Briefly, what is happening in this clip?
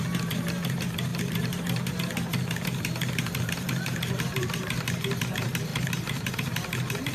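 Model stationary steam engines running on display, giving a rapid, steady clicking over a low hum.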